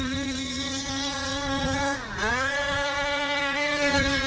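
Losi 5ive-T's 45cc OBR two-stroke gas engine running at high revs. The revs dip briefly about two seconds in, then climb back and hold high.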